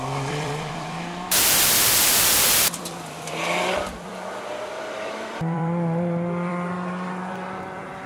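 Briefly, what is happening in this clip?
Lotus Exige Sport 350's supercharged 3.5-litre V6 driven hard on a tarmac stage, its pitch climbing under acceleration and dropping at each gear change or lift for a corner, growing louder and fading as the car approaches and passes several times.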